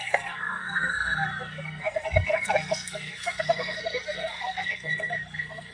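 Chickens clucking softly, in many short, quiet, irregular calls, with one low thump about two seconds in.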